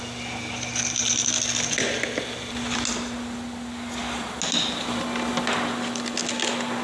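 Sharp clicks and knocks over a steady low electrical hum: one about two seconds in, a pair about four and a half seconds in, and a quick run of several near the end.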